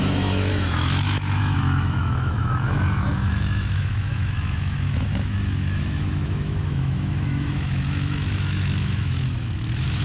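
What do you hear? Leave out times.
Off-road vehicle engines running: a steady idle close by with engines revving up and down in the background.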